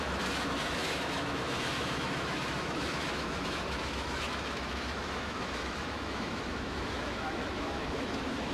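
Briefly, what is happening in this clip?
Freight train pulling out: diesel locomotives pass with a steady low engine drone and rumble. The string of freight cars follows.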